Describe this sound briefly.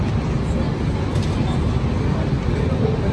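Steady city ambience: a low hum of traffic and the city.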